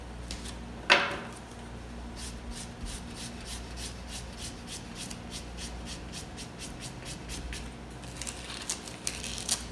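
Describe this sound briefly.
Scissors snipping through thin cardboard: a run of small, quiet cuts.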